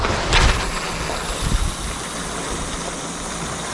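Wind and sea-surf noise on a body-worn camera's microphone, with one short, sharp knock about half a second in.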